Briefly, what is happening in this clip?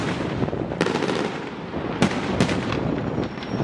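Fireworks display.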